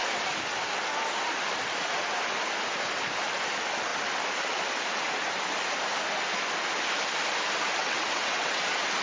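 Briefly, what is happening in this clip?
Waterfall: falling water rushing in a loud, steady roar of white noise.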